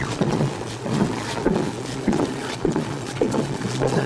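Footsteps on a wooden boardwalk, a knock about every half second or so, over a steady low hum.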